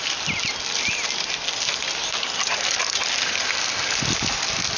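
Rural outdoor ambience: a few small-bird chirps about half a second to a second in, over scattered crackling clicks, with a brief low rumble near the end as a power wheelchair rolls close past.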